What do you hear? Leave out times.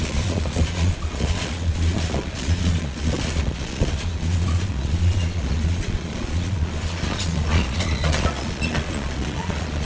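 Norfolk Southern freight train rolling past with a steady low rumble, its wheels clacking irregularly over the rail joints, with a few short wheel squeals.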